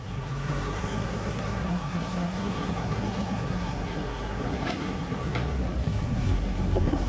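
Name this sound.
telehandler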